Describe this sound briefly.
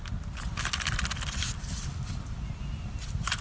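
Wooden matches rattling and clicking in a birch-bark matchbox as it is filled and handled.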